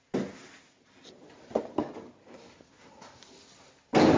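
A few sharp clicks and light taps from paintless dent repair tools working the metal of a car door panel, then a loud scraping rustle about four seconds in.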